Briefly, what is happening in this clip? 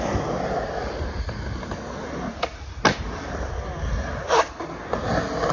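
Skateboard wheels rolling and carving around the walls of a concrete skate pool.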